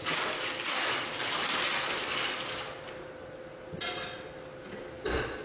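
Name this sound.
metal conduit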